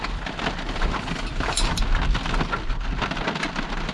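Rain falling steadily, dense irregular drops pattering on a hard surface, with a low rumble underneath.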